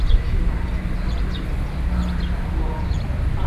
左營區埤東里, Kaohsiung City - Sitting in front of the square
Sitting in front of the square, Birdsong sound, Hot weather, Tourist area, Traffic Sound
Kaohsiung City, Taiwan, 15 May, 11:16